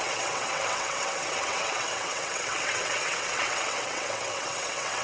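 A steady, loud rushing engine noise, unchanging throughout.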